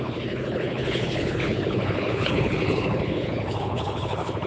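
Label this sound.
engine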